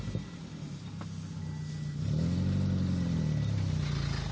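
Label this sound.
engine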